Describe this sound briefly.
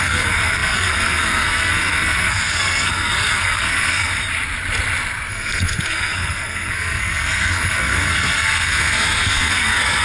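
Steady rushing wind noise on the microphone while kite skiing in strong wind.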